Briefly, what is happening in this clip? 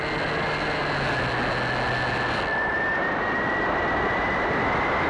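Electric motor and propeller of an AXN Clouds Fly Floater RC foam plane, heard from a camera on the plane's nose, whining under wind rush. The pitch rises and falls as the throttle and airspeed change.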